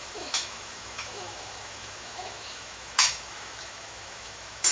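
Metal fork clinking against a plate while scooping marang fruit flesh: three sharp clinks, about half a second in, a little past three seconds and near the end, with a few fainter ticks between.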